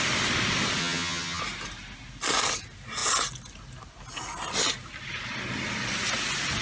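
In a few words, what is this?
waves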